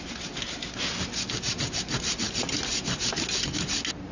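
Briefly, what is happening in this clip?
A block of hard cheese grated on a flat handheld metal grater in rapid back-and-forth scraping strokes.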